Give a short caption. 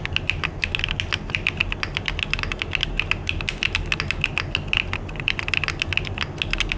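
Fast, continuous typing on a Geonworks Frog mechanical keyboard with lubed Owlab London Fog linear switches in an aluminum plate and CRP Desko keycaps.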